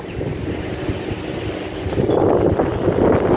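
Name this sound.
wind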